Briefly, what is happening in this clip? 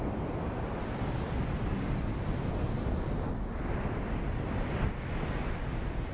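Ocean surf.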